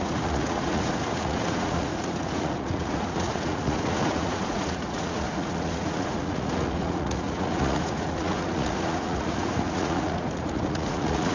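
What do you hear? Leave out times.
Heavy rain beating steadily on a car's roof and windshield, heard from inside the cabin during a severe thunderstorm downpour.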